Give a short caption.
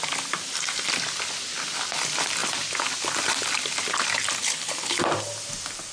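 Coca-Cola pouring out of plastic bottles into a plastic tub.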